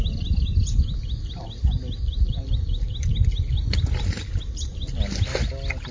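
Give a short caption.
Outdoor ambience: a steady low rumble under a fast, even, high-pitched chirping rhythm.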